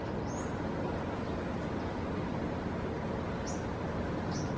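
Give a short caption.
Steady wind noise with a few short, high bird chirps scattered through.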